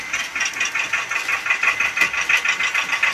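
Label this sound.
model train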